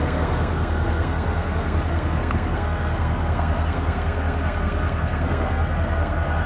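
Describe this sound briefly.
Diesel-electric locomotive engine idling with a steady low rumble and a high whine.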